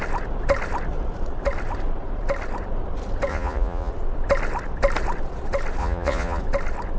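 Stones skipping across a lake: a series of short sharp water strikes at irregular spacing, roughly two a second, each with a brief rising pitch, over a steady outdoor noise of wind and water.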